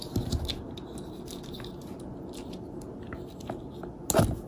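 Small plastic transforming Optimus Prime toy being twisted and folded by hand: faint, scattered clicks and ticks of its parts moving, with a sharper click about four and a half seconds in.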